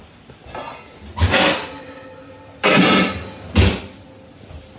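A glass mixing bowl clunking and scraping against a metal baking tray as brownie batter is poured out: a scrape about a second in, a louder clunk with a short ring about a second and a half later, then a sharp knock.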